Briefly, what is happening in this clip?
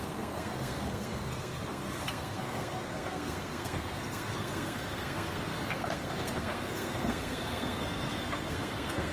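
Steady din of rigid box making machinery running in a busy exhibition hall, with a few sharp clicks from the machine's moving parts now and then.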